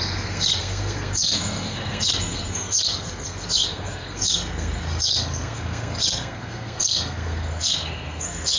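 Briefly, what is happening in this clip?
House sparrows chirping.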